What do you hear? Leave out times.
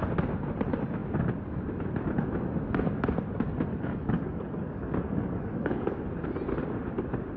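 Aerial fireworks shells bursting in a dense, continuous run of bangs and crackles.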